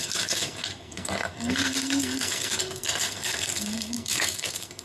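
Clothes and small hard household items being handled and put away: rustling with a string of sharp clicks and light clatters, the loudest knock about four seconds in.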